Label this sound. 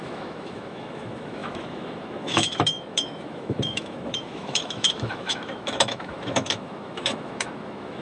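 anchor windlass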